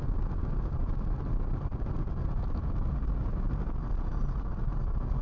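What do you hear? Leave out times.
Steady rumble of a moving vehicle, road and engine noise heaviest in the low end, as picked up inside a car by a dashcam.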